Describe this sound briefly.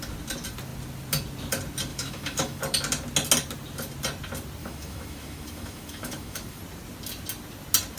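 Irregular light clicks and taps of small metal parts being handled on a clamp-on monitor mount at the back of a monitor.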